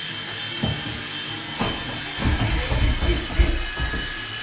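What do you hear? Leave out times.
Electric motors and co-axial rotors of a Century UK Nano CX micro RC helicopter whirring with a steady high whine as it hovers, with scattered dull low thumps.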